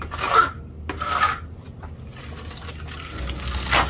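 A steel hand trowel scraping wet stucco patch onto a stucco wall in a few separate strokes, pressing and smoothing the fresh mix into the gap under a window frame.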